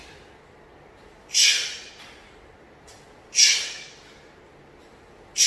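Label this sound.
breathing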